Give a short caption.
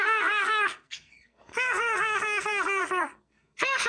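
A parrot mimicking human laughter.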